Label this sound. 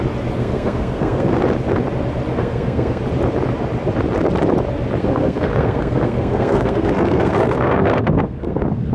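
ship engine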